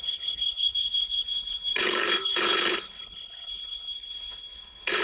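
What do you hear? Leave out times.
A telephone bell ringing unanswered in the British double-ring pattern.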